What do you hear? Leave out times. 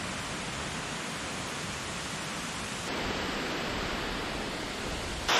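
Steady rushing noise of wind and rain.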